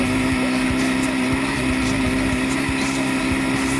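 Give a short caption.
2002 Yamaha Raptor 660's single-cylinder four-stroke engine running hard at a steady speed, its pitch holding nearly level.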